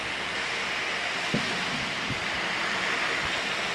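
Steady wind noise on the microphone, with a few low thumps, the loudest about one and a half seconds in.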